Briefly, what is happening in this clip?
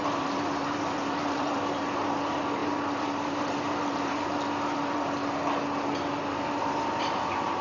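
Automatic liquid spray machine running.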